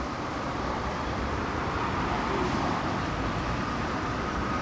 Panorama sonoro: cigarras em árvores no Calçadão e em uma praça próxima cantavam, veículos transitavam por uma rua transversal ao Calçadão e pedestres circulavam pelo local. Um chafariz funcionava e a água circulava por ele.
Sound panorama: cicadas in trees on the boardwalk and in a nearby square sang, vehicles crossed a street cross the boardwalk and pedestrians circulated around the place. a fountain worked and water flowed through it.